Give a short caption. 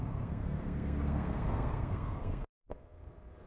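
Suzuki motorcycle engine running steadily under way, with wind rush on the helmet microphone.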